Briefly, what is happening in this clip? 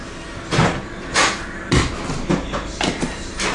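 Irregular knocks and thumps of objects being handled and set down on a desk, about ten in all.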